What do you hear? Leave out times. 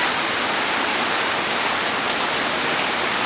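Heavy rain falling and muddy floodwater pouring over the edge of a concrete roadside drain: a steady, unbroken rush.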